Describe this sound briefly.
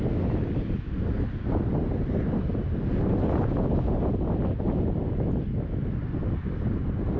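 Wind buffeting the microphone: a loud, gusting rumble that rises and falls without a break.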